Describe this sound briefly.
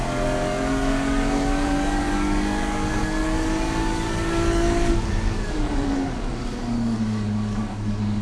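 Track car's engine heard from inside the cabin, pulling hard with the revs climbing.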